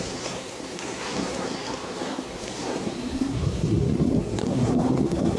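Wind on the microphone and skis sliding over snow on a downhill run, getting louder over the last two seconds, with a sharp click about four and a half seconds in.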